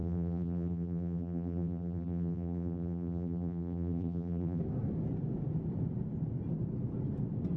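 Steady cabin drone of a Boeing 787-9 airliner in cruise, a low, even rumble of engine and airflow noise, with a few faint clicks near the end.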